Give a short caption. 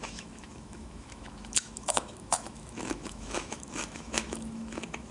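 Close-miked biting and chewing of crunchy fresh cucumber sticks: sharp crunching bites and wet chewing all through.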